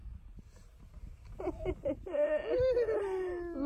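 A toddler's voice making high-pitched, drawn-out sounds without words. The sounds start about one and a half seconds in, with a long held note near the end.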